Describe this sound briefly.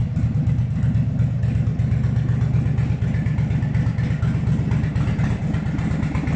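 Harley-Davidson Sportster Seventy-Two's air-cooled V-twin idling steadily, with a fast, even pulse of exhaust beats.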